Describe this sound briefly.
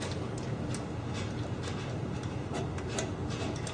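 Scattered light clicks and taps of hands and a tool fitting a choke cable under a lawn tractor engine.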